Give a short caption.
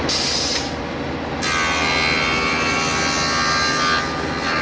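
Woodworking machines cutting long boards.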